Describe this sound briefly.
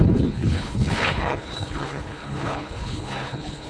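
Align T-Rex 700E electric RC helicopter in flight: its main rotor blades whoosh in surges over a steady hum and a steady high whine.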